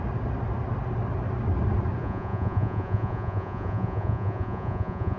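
A car driving at speed on a highway, heard from inside the cabin: steady tyre and road noise with a low engine hum.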